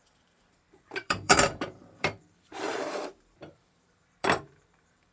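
Handling noises: a cluster of sharp knocks about a second in, then one scraping rasp lasting about half a second, then a single knock near the end.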